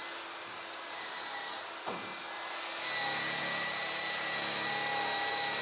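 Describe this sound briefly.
DeWalt rotary polisher spinning a white flannel airway buffing wheel at about 2200 RPM against an aluminum snowmobile tunnel in a finishing pass: a steady motor whine over the rush of the wheel on the metal.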